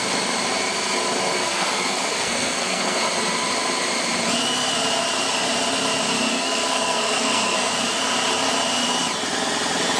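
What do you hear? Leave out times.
Power drill running a bore bit into wood, cutting a concealed-hinge cup hole to depth. It is a continuous motor whine with the cutting noise under it.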